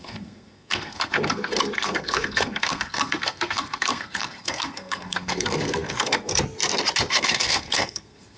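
Canon iP4980 inkjet printer's carriage and drive-switching gears clicking and rattling as the print-head carriage moves over the purge unit. It is a rapid, irregular run of plastic clicks, starting about a second in and stopping just before the end.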